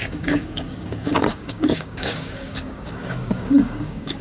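Close-up eating sounds: chewing and handling food, with irregular small clicks and crunches and a louder knock shortly before the end.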